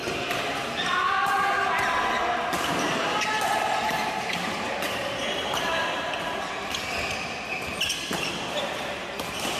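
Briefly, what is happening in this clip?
Badminton rallies in a large hall: sharp cracks of rackets hitting shuttlecocks again and again, with shoes squeaking and scuffing on the court floor and players' voices, all echoing in the hall.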